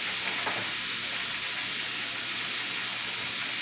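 Chicken livers deep-frying in hot oil in a skillet, a steady sizzle.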